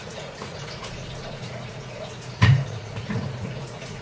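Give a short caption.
Electric mixer grinder (mixie) running in bursts.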